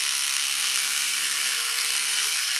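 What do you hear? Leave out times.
DeWalt DCH263B cordless brushless SDS-Plus rotary hammer drilling into concrete, running steadily under load.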